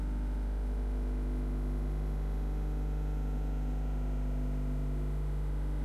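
Steady low electrical hum with a stack of overtones, unchanging; no sound of the game comes through it.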